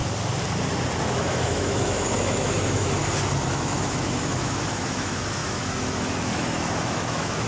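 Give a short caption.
Motorcycle riding along a road.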